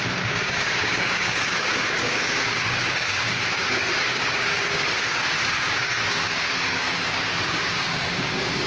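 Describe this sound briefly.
H0-scale model freight train of tank wagons rolling along the layout's track: a steady hiss of the wheels on the rails, with a faint low hum beneath.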